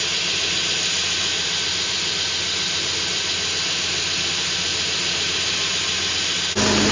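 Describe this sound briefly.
Belt grinder running, its abrasive belt sanding a knife's handle with a steady hiss over the motor's hum.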